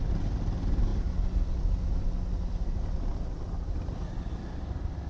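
Motorcycle riding along: a steady engine hum under wind rushing over the microphone.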